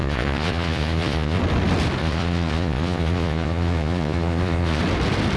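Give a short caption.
Wind buffeting the microphone at close to 75 km/h, over the steady running of a modified Bajaj Boxer 100cc single-cylinder motorcycle engine, ridden hard.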